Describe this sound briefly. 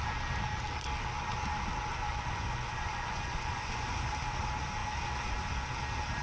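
Wind buffeting a bike-mounted camera's microphone, mixed with tyre noise on asphalt, while a road bicycle rides at speed. It is a steady, heavy rumble with a faint constant whine running through it.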